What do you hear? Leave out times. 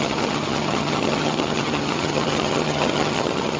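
A light airplane's engine drones steadily in flight, heard inside the cabin along with a constant rush of air noise.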